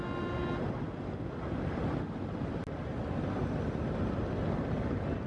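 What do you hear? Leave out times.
Steady rush of wind on the microphone mixed with the churning wash of a large passenger river launch moving at speed.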